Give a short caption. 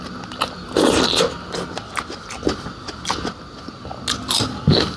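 Close-up chewing and biting of a fish and bamboo-shoot boil.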